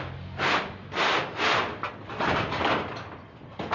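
Corrugated galvanised roofing sheets clattering and scraping against each other in about seven irregular bursts as a new sheet is shifted into place on a metal roof.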